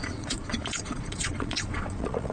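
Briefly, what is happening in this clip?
Close-miked eating sounds: chewing and biting into braised pork nose and zucchini, a dense run of sharp wet clicks and crunches.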